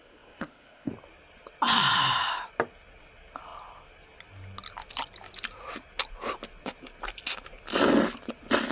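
Close-miked eating sounds of raw squid: wet mouth clicks, slurps and chewing. There is one loud breathy burst about one and a half seconds in, and several loud slurps about two-thirds through.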